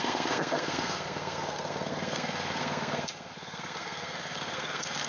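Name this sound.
tiller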